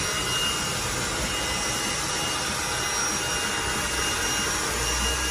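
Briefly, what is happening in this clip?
Hair dryer running steadily: a constant rush of air with a thin, high whine over it.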